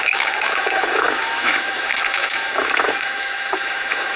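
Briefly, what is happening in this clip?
Flux paste sizzling and crackling under a soldering iron as it reflows pads on a circuit board: irregular sharp pops and crackles over a faint hiss, with a faint steady whine underneath.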